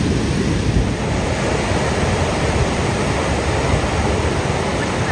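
Ocean surf breaking and washing in, a steady rush of noise, with wind rumbling on the microphone.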